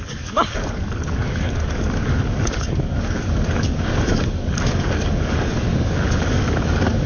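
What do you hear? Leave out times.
Wind buffeting the microphone of a handlebar camera on a mountain bike at speed downhill, over a dense rumble of tyres on pavement and dirt trail. Frequent clicks and knocks of the bike rattling over bumps run through it.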